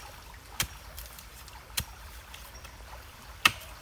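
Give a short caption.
Steady flow of river water, with about twenty sharp knocks at irregular intervals, in small clusters.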